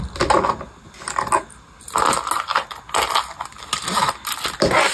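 Hands handling a leather zip coin purse on a table: a scattered run of light clicks and rustles, with small coin clinks, about one a second, a little louder about two and three seconds in and near the end.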